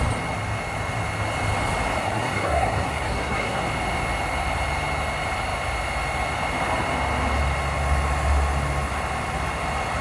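Heat gun running steadily, blowing hot air up under a tin of PVC solvent cement to melt the thickened glue back to a liquid. Its fan gives a steady rush with a thin, constant high whine over it.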